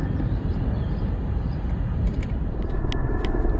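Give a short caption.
Steady low rumble of outdoor city ambience, from traffic and wind.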